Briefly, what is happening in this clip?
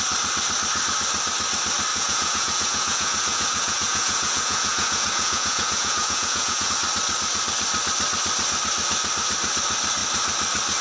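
Vertical band saw mill running steadily as it rips a long wooden plank lengthwise: an even, rapidly pulsing machine drone with a steady high whine over it.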